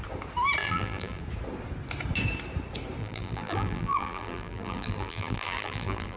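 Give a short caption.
Metal spoon and chopsticks clinking against ceramic bowls, in scattered sharp clicks.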